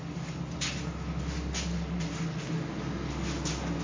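A few scuffing footsteps on a concrete floor and the opening of a 1951 Crosley's door, over a steady low hum.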